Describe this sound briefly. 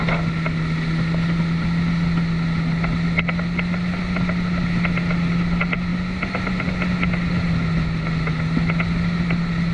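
Personal watercraft (jet ski) engine running steadily at high speed, with water rushing and spraying from its jet wash.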